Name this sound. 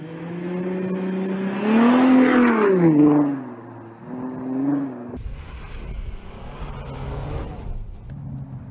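car engine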